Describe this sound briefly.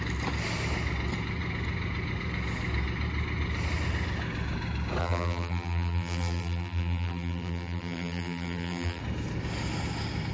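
A steady low engine hum runs throughout.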